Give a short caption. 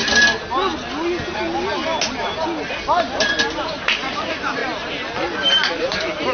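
Several people talking at once, indistinct overlapping chatter with no words standing out, with a few short sharp knocks or claps.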